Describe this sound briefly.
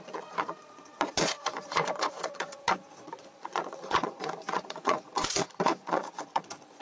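Demolition of an old wooden floor: dense, irregular clattering and knocking of wooden boards and rubble being worked loose and handled.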